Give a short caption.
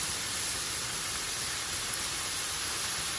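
Water from a garden hose spraying onto a freshly solidified, still-hot aluminum casting, a steady hiss and sizzle as it flashes to steam.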